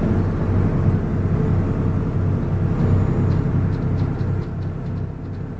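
Sightseeing boat's engine running with a steady low drone, along with the rush of wind and water. It gets quieter over the last couple of seconds.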